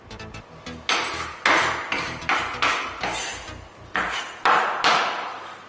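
A kitchen knife knocking and scraping against a bowl, about ten sharp knocks roughly two a second, each with a short ring, knocking the last shredded cauliflower loose.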